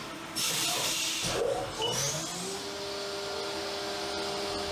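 Haas CNC vertical machining centre starting a cut: a burst of hissing spray as the flood coolant comes on, then the spindle spins up with a rising whine that settles into a steady tone over the coolant spray.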